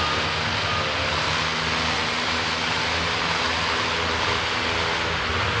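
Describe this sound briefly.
Farmall tractor's engine running steadily under load as it pulls a weight-transfer sled across the dirt.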